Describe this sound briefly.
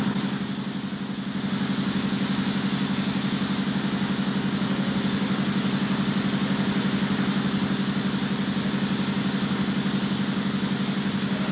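A compressed-air paint spray gun hissing over a steady low machine hum. The hiss surges briefly a few times.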